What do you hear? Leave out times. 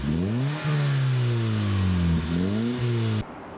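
Vauxhall Vectra C 2.2's four-cylinder engine heard through a Cobra Sport stainless steel rear box with twin slash-cut tailpipes, revved over and over while parked: about a dozen quick revs, each rising and falling in pitch, with idle between.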